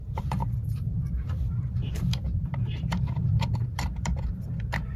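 Irregular small metal clicks and taps as a sewing machine's shuttle assembly is pushed and seated back into place under the machine bed, over a low steady hum.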